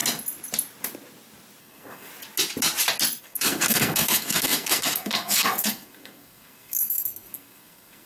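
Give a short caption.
A dog's claws clicking and scrabbling on a hardwood floor, with its collar tags jingling. The sound comes in several bursts of quick clicks with quiet pauses between them.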